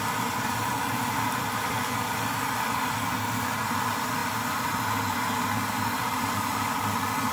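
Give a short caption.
A 100-year-old brass Primus kerosene pressure stove burning steadily at full flame under a frying pan, a loud, even burner noise with no break.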